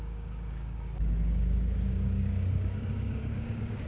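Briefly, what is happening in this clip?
A vehicle's engine running with a low rumble.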